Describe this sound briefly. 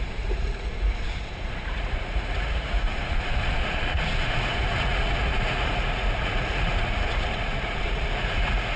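Wind buffeting the microphone in gusty low rumbles over a steady rushing hiss of urethane wheels rolling fast on asphalt during a downhill street luge or longboard run.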